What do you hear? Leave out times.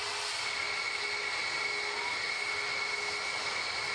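Concorde's Olympus 593 turbojet engines running at taxi idle as the aircraft rolls past close by.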